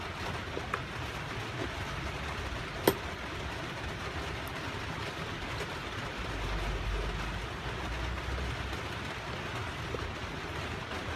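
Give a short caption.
A Kioritz chainsaw being handled and turned over on a concrete floor.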